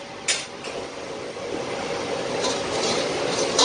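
Steady roar of a commercial kitchen's gas wok range and extraction, with a low hum under it. A brief sharp click comes about half a second in, and a short cluster of clicks follows near the end.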